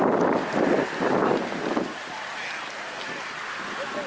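Indistinct voices of people talking for about the first two seconds, then fading to a quiet outdoor background.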